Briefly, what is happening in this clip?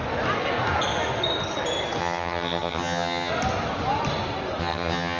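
Basketballs bouncing over and over on a hardwood gym floor, with short high squeaks scattered throughout, echoing in a large gym.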